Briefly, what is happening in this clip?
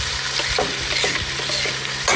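Diced raw chicken sizzling and frying in a hot stainless steel pot on a camping gas stove as it is tipped in and stirred with a spoon.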